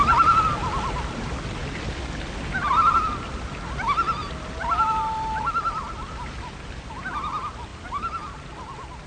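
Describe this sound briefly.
Common loon calling: repeated short wavering phrases.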